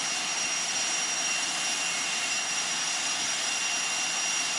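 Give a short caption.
Twin General Electric F404 turbofan engines of an F/A-18 Hornet running on the ground: a steady loud jet noise with a high whine.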